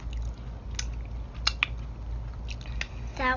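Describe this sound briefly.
Close-up mouth sounds of chewing pig's feet: wet smacks and sharp clicks.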